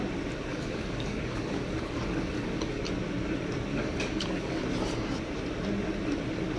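Fingers mixing and squeezing cooked rice with dal on a steel plate: soft squishing, with a few small sharp clicks scattered through, over a steady low background noise.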